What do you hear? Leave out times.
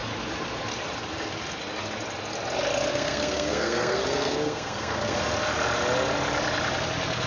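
A column of classic NSU cars (Sport Prinz and NSU 1000-type saloons) pulling away one after another, their small air-cooled rear engines rising in pitch again and again as each car accelerates past.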